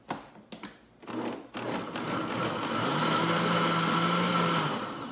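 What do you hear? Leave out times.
Countertop blender given a short pulse to coarsely chop whole corn kernels in milk. A few knocks as the lid is pressed on.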